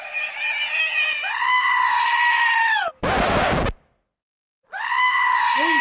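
High-pitched, long-held squealing sounds, voice-like and steady in pitch, two of them, with a short harsh burst of noise between them about three seconds in.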